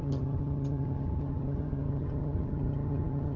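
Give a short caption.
Jet airliner's engines running at steady low power as it taxis, heard from inside the cabin over the wing: a constant low rumble with several steady humming engine tones.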